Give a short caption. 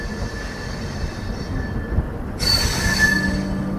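LHB passenger coach wheels squealing on curved track over the rumble of the running train.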